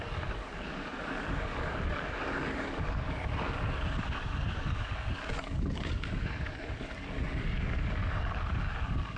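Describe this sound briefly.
Wind rushing over the microphone and tyres rolling on a dirt trail as a mountain bike descends, with the bike rattling.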